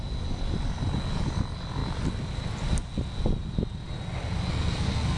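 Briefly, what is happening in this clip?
Propeller roar of a light piston airplane taxiing, mostly a Cessna Skywagon. It runs steadily.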